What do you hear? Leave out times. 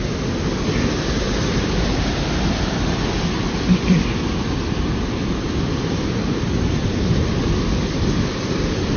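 Rough surf breaking and washing up onto a shallow sandy beach, a steady rush of waves with wind rumbling on the microphone.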